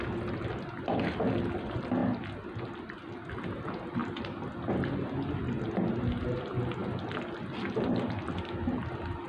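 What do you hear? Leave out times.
Spatula stirring a thick chicken curry in a pan, with wet sloshing and sharp knocks of the spatula against the pan at irregular moments, over a faint steady simmer.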